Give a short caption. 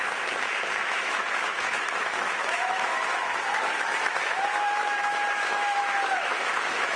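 A large audience applauding steadily in a hall, with a few long cheers rising over the clapping.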